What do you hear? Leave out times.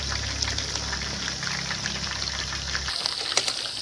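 Hot cooking oil sizzling and crackling steadily in a steel kadai.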